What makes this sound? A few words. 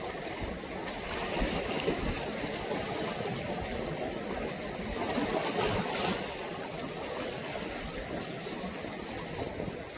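sea waves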